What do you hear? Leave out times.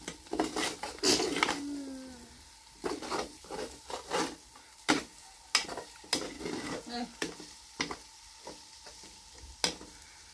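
Cooking: a utensil stirring, scraping and knocking in a pan in irregular clinks while food sizzles.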